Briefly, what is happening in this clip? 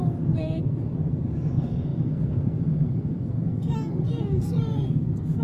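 Steady low drone of a jet airliner's cabin in flight, from the engines and the air rushing past.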